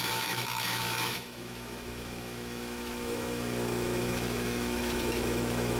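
An Oregon heavy-duty chain grinder's wheel grinding a chainsaw cutter tooth: a gritty, hissing grind that stops about a second in. The grinder motor keeps running with a steady hum, which grows louder over the next couple of seconds.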